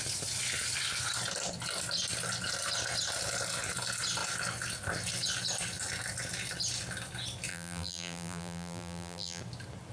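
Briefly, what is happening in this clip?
Hot palm sugar syrup poured from a stainless steel pot through a fine mesh strainer into a steel pot below.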